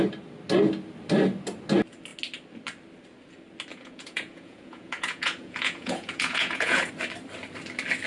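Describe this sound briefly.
Bread machine kneading: a clunk.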